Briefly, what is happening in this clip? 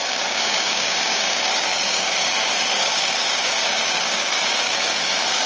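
Gas torch flame hissing steadily as it heats a copper ring terminal on a heavy battery cable for soldering.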